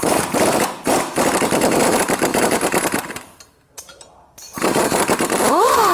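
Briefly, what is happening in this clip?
Pneumatic impact wrench with an 18 mm socket hammering loose the upper control arm nut and bolt at a Jeep Wrangler JK's rear axle bracket.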